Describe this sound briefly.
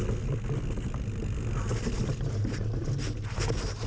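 Mountain bike rolling fast down a dirt forest trail: a steady rumble of tyres and wind on the action camera's microphone, with frequent sharp clicks and rattles as the bike goes over roots and rocks.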